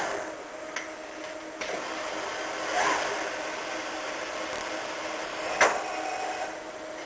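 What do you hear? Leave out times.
Automated singulation machine running through its cycle. A steady hum with a constant tone carries on underneath.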